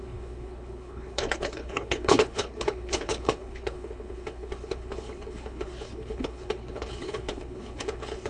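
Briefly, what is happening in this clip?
Clicks, taps and scraping from handling the parts of a suitcase record player: the tone arm being moved and the turntable platter being fitted onto the spindle and worked with a screwdriver.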